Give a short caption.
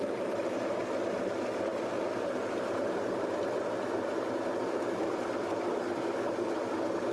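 Paper pulp beater running.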